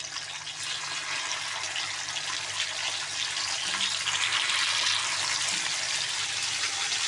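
Marinated mutton chops sizzling in hot oil on an iron tawa, the sizzle growing louder as more chops are laid into the pan.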